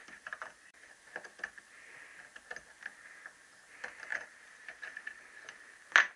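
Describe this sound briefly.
Drill bit turned by hand as a reamer inside the small-end eye of a Triumph T120R connecting rod held in a vise: faint, irregular scraping and clicking as the bit cuts the bush.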